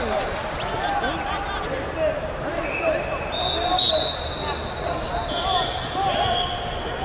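Spectator chatter and calls filling a large gym hall, with steady high-pitched whistle tones from other mats. The loudest is a short sharp whistle blast about three and a half seconds in.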